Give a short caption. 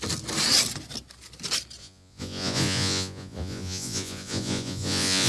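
80-grit sandpaper rubbed by hand around the cut edge of a round hatch hole in a plastic kayak deck, in quick scratchy strokes with a couple of short pauses, smoothing off the leftover shavings from cutting the hole.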